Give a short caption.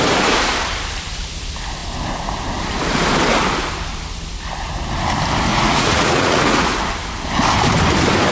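Ocean waves breaking on a beach.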